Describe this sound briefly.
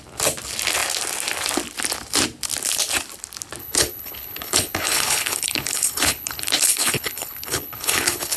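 Glossy slime being squeezed and stretched by hand into a thin sheet: a run of irregular sticky pops and crackles as the film tears.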